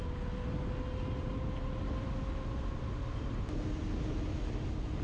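Wind rushing over the microphone while riding a scooter at speed, with the scooter's faint whine slowly rising in pitch.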